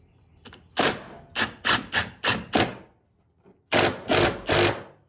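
Milwaukee cordless impact driver on a light setting, run in a string of short trigger pulls to back out 10 mm bolts: about seven quick bursts, a short pause, then about five more.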